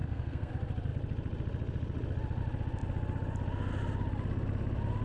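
Motorcycle engine running at a steady cruise with an even, rapid pulsing beat, heard from the rider's seat. A faint wavering whistle-like tone joins about halfway through.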